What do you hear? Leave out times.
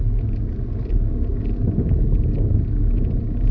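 Mountain bike with knobby tyres rolling over pavement: a steady low rumble with several sharp knocks and rattles from bumps in the surface.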